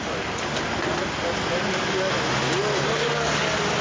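Street ambience: steady road traffic noise with faint voices in the background, and a sharp click about a second in.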